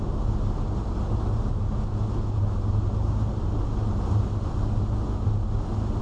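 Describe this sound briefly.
A 2000 Sea Ray 340 cruiser's inboard engines drone steadily under way, with a rush of wind and water as the hull runs through rough lake chop.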